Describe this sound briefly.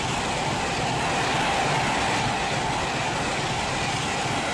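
Class 390 Pendolino electric express train passing at speed.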